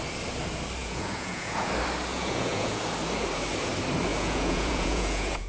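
Pressure washer jet spraying water onto a car's front bumper, a steady hiss, rinsing off citrus pre-cleaner and bug splatter; it cuts off suddenly near the end.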